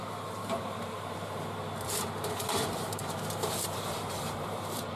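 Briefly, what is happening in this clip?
Open electric oven's fan whirring steadily while a metal baking tray is drawn off the oven rack, with knocks and clanks.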